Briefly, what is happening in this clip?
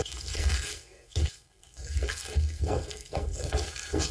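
Gloved hand kneading raw minced meat and chopped onion in a bowl: faint, irregular squishing of the meat and rustle of the plastic glove, in short bursts with brief pauses.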